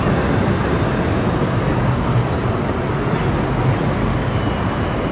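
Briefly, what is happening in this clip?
Steady street and traffic noise as a Combino tram runs off along the tracks and away into the distance.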